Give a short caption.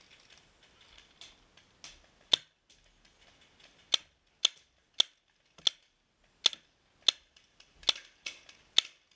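Paintball markers firing: sharp pops, some single and some in quick strings.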